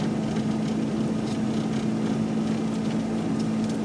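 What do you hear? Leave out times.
Steady hum of a car heard from inside the cabin while driving on a snowy road.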